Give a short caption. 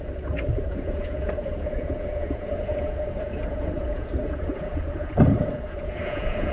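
Underwater sound in a swimming pool during an underwater rugby game, heard through the camera's underwater housing.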